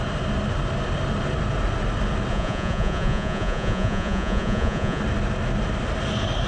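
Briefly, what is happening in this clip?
Heavy wind noise on the microphone of a Yamaha MT-09 ridden at speed, with the bike's inline-three engine running steadily underneath and shifting slightly in pitch.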